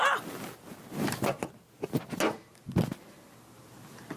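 Handling noise from a phone being set down: a few sharp knocks and rubs against its microphone in the first three seconds, then quiet room tone.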